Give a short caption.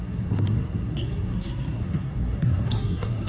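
Basketball thudding on a hardwood gym floor, several separate bounces, with brief high-pitched sneaker squeaks scattered between them.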